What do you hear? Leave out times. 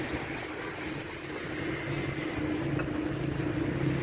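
Hydraulic breaker hammer on a Doosan wheel excavator pounding road surface in three short bursts of rapid blows, over a steady engine drone.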